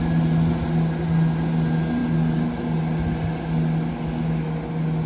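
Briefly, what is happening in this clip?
Class 170 Turbostar diesel multiple unit moving away from the platform, its diesel engine holding a steady low drone. Gusts of wind buffet the microphone with low rumbles.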